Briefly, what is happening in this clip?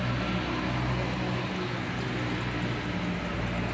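Street traffic below: a steady low engine hum from road vehicles.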